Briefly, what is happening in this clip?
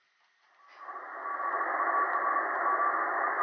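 Tecsun PL-880 shortwave receiver in USB single-sideband mode on the 80 m amateur band, playing band-limited static hiss.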